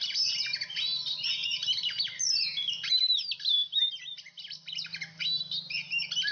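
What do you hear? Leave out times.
Oriental magpie-robin (kacer) singing vigorously in the rapid chattering 'ngeriwik' style: fast, varied high chirps and whistled glides, mixed with a few harsher raspy notes and broken by short pauses.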